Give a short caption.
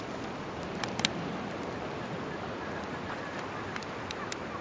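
Light chop on the lake washing against the shore, a steady dull roar, with broken ice shards swishing in the shallows. Scattered sharp clicks come through over it.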